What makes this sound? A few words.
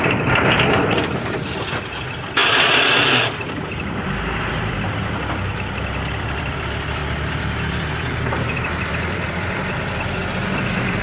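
road traffic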